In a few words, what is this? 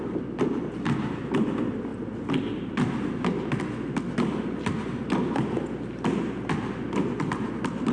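basketball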